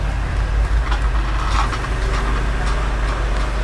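Market stall background noise, carried by a steady low rumble, with a few faint clicks and rustles.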